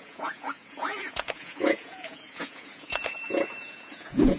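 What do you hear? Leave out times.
Sow and suckling piglets grunting.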